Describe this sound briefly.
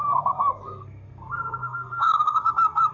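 Several zebra doves (perkutut) cooing at once, their overlapping rapid, rattling coo phrases coming one after another.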